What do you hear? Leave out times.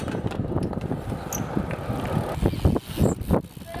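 BMX bike riding on concrete skatepark ramps and a bowl: tyres rolling, with a series of sharp knocks and clatters as the bike hits ramps and lands jumps.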